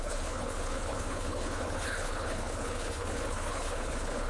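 KTM 690 supermoto's single-cylinder four-stroke engine running steadily at low revs, an even, fast pulsing note with no revving.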